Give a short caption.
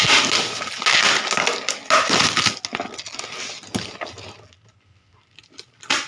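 Plastic parcel wrapping (bubble wrap and clear plastic film) being torn and crinkled by hand. It comes in three long bouts of crackling with short quiet gaps between.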